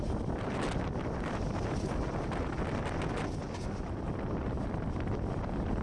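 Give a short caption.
Wind buffeting the microphone held out of a moving passenger train, over the steady running noise of the coach on the rails.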